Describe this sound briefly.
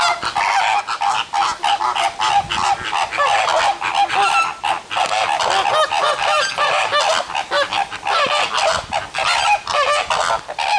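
A flock of flamingos calling together.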